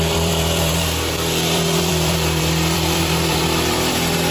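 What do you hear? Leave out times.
Talon four-stroke walk-behind lawnmower engine running.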